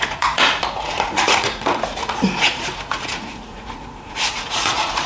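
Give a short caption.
Cardboard packaging of a pressed-powder compact being pulled open and handled: paper rustling and crinkling, with scattered sharp small clicks and taps.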